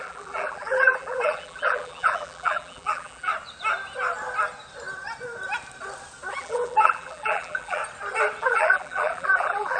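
A pack of Porcelaine hounds and a beagle baying together on a wild boar trail: a rapid, overlapping chorus of barks several a second, with a short lull midway.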